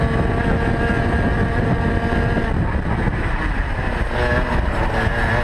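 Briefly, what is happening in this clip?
Rotax Max 125cc single-cylinder two-stroke kart engine heard onboard at racing speed.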